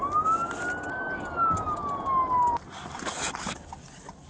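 Police car siren heard from inside the patrol car: one slow wail that rises, then falls, and cuts off suddenly about three seconds in, leaving car noise and a few clicks.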